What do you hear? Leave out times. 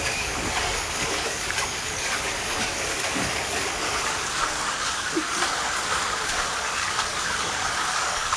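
Steady rushing of flowing water, like a stream, holding an even level throughout.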